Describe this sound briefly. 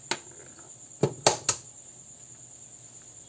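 Two eggs being cracked against a blender jar and opened into it: a scattering of sharp taps and clicks.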